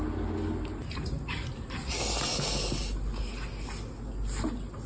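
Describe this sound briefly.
Two Pomeranian puppies begging for food at a hand.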